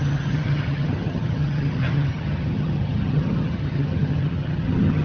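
Off-road competition 4x4 trucks' engines revving up and down as they crawl over rocks, the engine note rising and falling.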